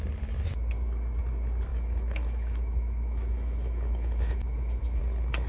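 A pen scratching lines across notepad paper, crossing out list items in a few faint strokes over a steady low rumble.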